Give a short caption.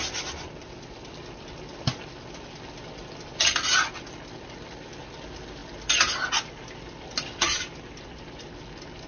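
Vegetables stirred and tossed in a stainless steel pot with tongs.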